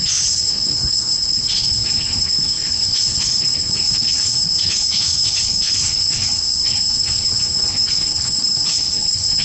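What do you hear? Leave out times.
A steady, high-pitched insect chorus, with scattered faint clicks and a few short chirps in the first part.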